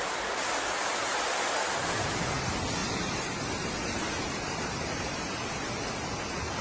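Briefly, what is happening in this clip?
Fast-flowing floodwater rushing through a street in a loud, steady, noisy rush.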